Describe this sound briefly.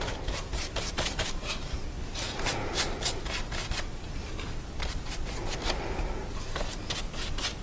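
A paintbrush stroking and dabbing clean water onto a paper towel in a plastic tray, wetting a washable-marker drawing so the colours spread.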